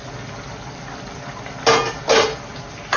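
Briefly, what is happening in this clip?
Cookware clattering: a glass pot lid and a stainless steel pot lid lifted and set down.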